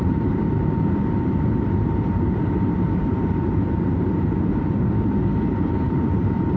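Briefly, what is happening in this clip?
Cabin noise of a Boeing 737 MAX 8 airliner on final approach: a steady deep rumble of engines and airflow, with a steady whine above it that holds one pitch throughout.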